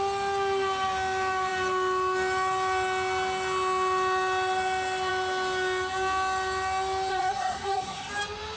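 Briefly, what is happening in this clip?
A handheld trim router's motor whines steadily as it cuts along a straightedge into a metal panel.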